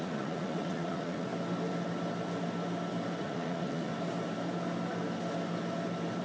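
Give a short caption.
Steady mechanical hum of aquarium equipment (pump and filtration) under a constant hiss, with a low drone and a faint higher whine that hold unchanged.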